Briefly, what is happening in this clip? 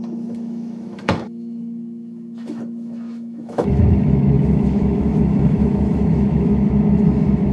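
A low steady hum.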